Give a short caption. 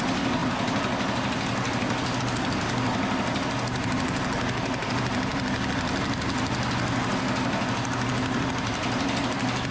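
Scrap-built Pullmax-style power hammer running steadily, its reciprocating die rapidly pounding a sheet-metal dish being shaped into a bowl, over a constant low motor hum.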